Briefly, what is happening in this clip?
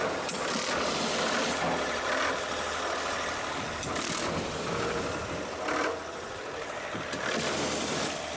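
A low-pressure water pumping system runs steadily while water-driven cleaning projectiles are shot through heat exchanger tubes.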